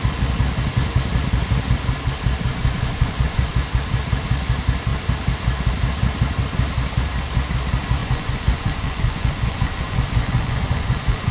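Royal Enfield Bullet's single-cylinder four-stroke engine idling with a steady, even thump.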